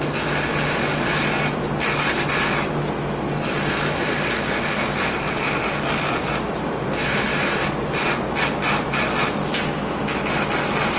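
Electric nail drill on a very low speed, its bit rubbing lightly over the natural nail to buff off the oil and shine. The rubbing is steady, with a few short breaks as the bit is lifted.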